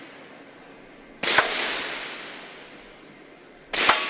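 Two .22 free pistol shots about two and a half seconds apart, each a sharp crack followed by a long fading echo.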